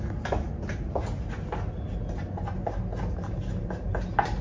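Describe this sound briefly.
Wooden spoon scraping and knocking cooked cream of rice out of a saucepan into a plastic container: scattered scrapes and light clicks.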